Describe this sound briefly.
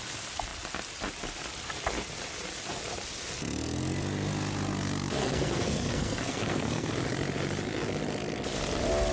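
Rushing noise with a few clicks.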